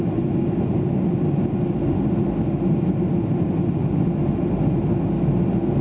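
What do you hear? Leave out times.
Steady in-flight cabin noise of a Boeing 737: the constant drone of engines and airflow.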